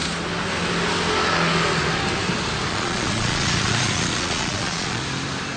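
A motor vehicle passing close by in street traffic, its engine and tyre noise building and then easing off.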